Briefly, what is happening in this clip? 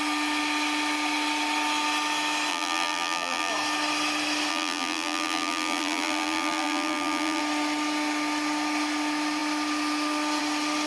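CNC router spindle running steadily while milling a hardwood cutting board: a loud, steady whine over the hiss of the bit cutting wood.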